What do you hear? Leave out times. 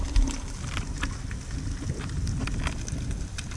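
Underwater ambience heard through a camera housing.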